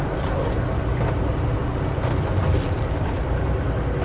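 A semi truck's engine and road noise heard from inside the cab while driving: a steady low rumble with faint rattles.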